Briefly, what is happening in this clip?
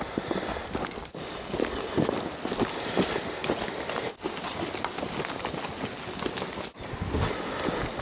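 Footsteps crunching irregularly through leaf litter and twigs on a forest floor, over a steady high insect drone.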